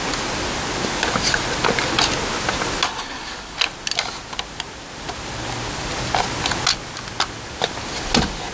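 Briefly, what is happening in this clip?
Irregular sharp clicks and small knocks from the metal parts of a Polaroid 195 Land Camera as its bellows front is handled and pushed back toward the body.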